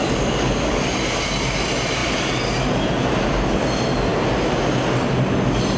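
New York City subway train pulling into a station and slowing to a stop: a loud, steady rumble with a thin, high squeal of wheels on rail.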